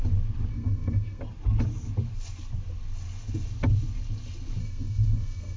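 Steady low rumble aboard a small fishing boat at sea, with a low thump about two seconds in and a sharper knock about four seconds in.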